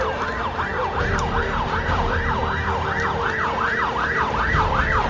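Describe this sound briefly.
Emergency vehicle siren in a fast yelp.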